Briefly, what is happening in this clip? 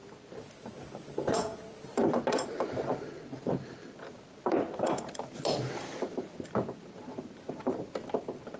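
Scattered metallic clicks, knocks and scrapes of a wrench and hands working the brass compression nut on a dishwasher's copper water supply line, loosening it from the inlet valve fitting.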